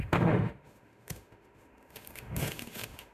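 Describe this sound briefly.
Clear plastic shrink wrap on a smartphone box crinkling and tearing in irregular bursts as it is handled and peeled off.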